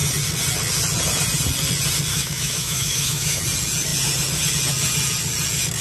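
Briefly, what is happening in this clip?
Steady wind noise buffeting the microphone: a rushing hiss over a low rumble.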